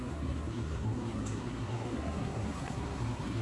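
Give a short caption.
A steady low mechanical rumble, like an engine or traffic, with a few faint ticks over it.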